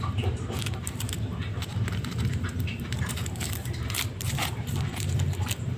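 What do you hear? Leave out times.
Coloured sand being pinched, sprinkled and pressed onto a sand-art sheet: scattered light crackling and pattering at an uneven pace, over a steady low hum.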